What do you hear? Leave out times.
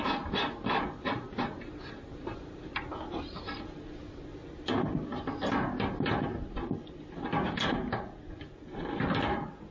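Hose and gas-line fittings being handled and fitted onto the inlets of a tankless water heater.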